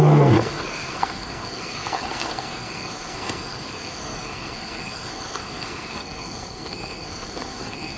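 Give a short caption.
Male African lion roaring a contact call to his scattered pride.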